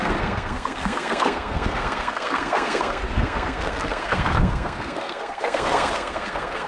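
River current rushing and sloshing close by, with water splashing as a rubber-mesh landing net is dipped and moved through it. Wind buffets the microphone in uneven low rumbles.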